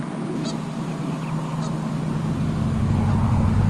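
Short, scattered bird calls over a low engine drone that grows steadily louder through the second half.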